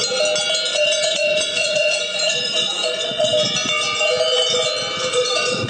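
Several cowbells clanging irregularly, their tones overlapping at slightly different pitches, as from a herd grazing on an alpine pasture.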